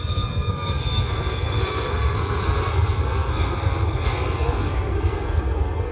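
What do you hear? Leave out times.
Jet airliner's engines at takeoff thrust on the takeoff roll, passing by and heading off down the runway. A deep rumble runs under a whine that slowly falls in pitch as the jet goes past.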